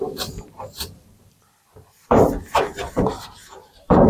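Rag wiping over a sanded steering wheel rim with rubbing alcohol to clear the sanding dust, with light knocks as the wheel is handled and shifts on the car's hood. The sound breaks off for about a second in the middle, then starts again abruptly twice.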